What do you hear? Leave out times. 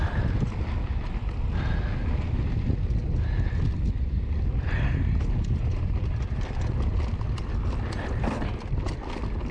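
Mountain bike ridden fast over a dirt trail: wind buffets the camera microphone with a steady low rumble, and the bike rattles and knocks over the bumps.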